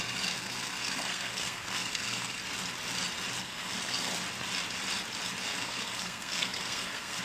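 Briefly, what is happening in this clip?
Plastic K'nex gear train of a hand-cranked orrery turning, a steady clicking and rattling of gear teeth and rods.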